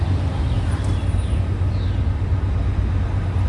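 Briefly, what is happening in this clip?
Road traffic: cars driving by on a city street over a steady low hum of engines.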